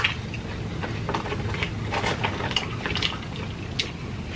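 Eating sounds: chewing on salad and breadstick, with scattered light clicks and scrapes of a fork in a plastic salad container.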